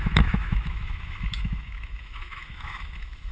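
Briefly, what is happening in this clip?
Wind buffeting the microphone of a camera mounted on a mountain bike riding fast downhill, over a low rumble of tyres on the road surface.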